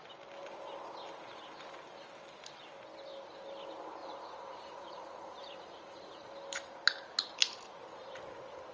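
Outdoor ambience: faint small-bird chirps scattered over a low steady hum. About six and a half seconds in come four sharp clicks within about a second, the loudest sounds here.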